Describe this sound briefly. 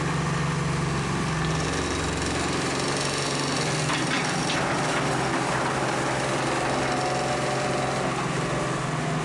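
Diesel engine of a Doosan Solar 130W-V wheeled excavator running under load, its note rising and falling as the hydraulics dig, lift and swing the bucket, with scraping and crunching as the bucket cuts into sand and gravel.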